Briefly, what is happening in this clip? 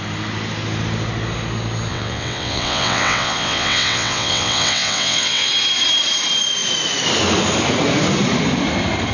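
Jet aircraft on landing approach passing low overhead.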